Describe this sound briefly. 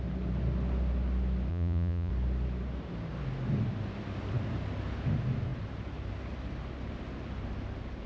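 Harbour ferry's engines running under way, with propeller wash churning and wind buffeting the microphone.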